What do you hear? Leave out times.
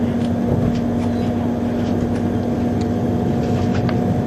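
Steady running noise heard from inside an E3-series Komachi mini-Shinkansen car moving at speed, with a constant low hum and a fainter higher tone and a few faint clicks.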